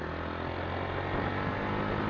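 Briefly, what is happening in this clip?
Motorcycle engine running under way, its revs climbing and dropping again and again as it pulls through the gears.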